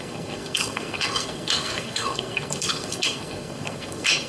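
A person chewing sauce-covered crawfish: a string of short, wet clicks and smacks at an uneven pace of about two a second, the loudest about four seconds in.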